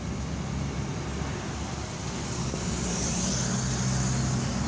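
Steady low rumble of road traffic with an engine running, and a hissing rush about three seconds in.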